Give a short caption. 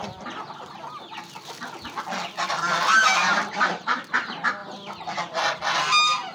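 Domestic geese honking among a feeding flock of ducks and chickens. The calls overlap continuously and come in several louder bouts.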